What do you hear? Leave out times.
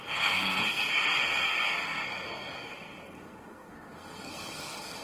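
A woman's slow, deep breathing during a held yoga pose.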